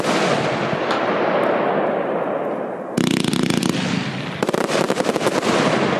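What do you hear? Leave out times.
A 130-shot, 25/30 mm consumer firework battery (Piromax PXC211) firing volleys of rapid shots, each cluster trailing into a dense wash of bursts and crackle.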